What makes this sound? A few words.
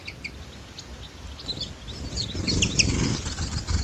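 songbird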